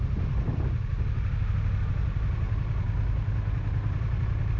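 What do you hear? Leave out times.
Motorcycle engine idling, a steady low rumble.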